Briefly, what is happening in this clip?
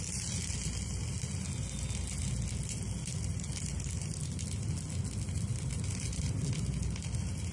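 Crackle and hiss of cooking over a fire of dry twigs, with many small pops.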